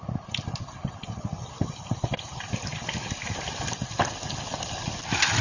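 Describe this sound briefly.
Spring rolls deep-frying in hot oil in a small saucepan.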